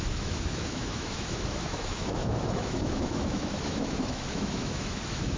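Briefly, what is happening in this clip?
Thunder rumbling over a steady hiss of rain.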